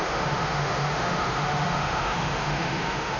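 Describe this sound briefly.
Dyson V15 Detect cordless stick vacuum running with its floor head, motor whining steadily over a rush of suction while picking up hair from a hard floor.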